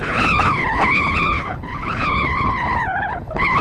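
A hunting dog giving a high, drawn-out whining yelp that wavers in pitch, with a short break about three and a half seconds in.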